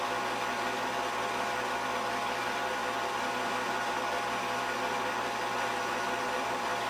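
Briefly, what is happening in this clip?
Steady machine hum with hiss, made of several fixed tones that do not change in level.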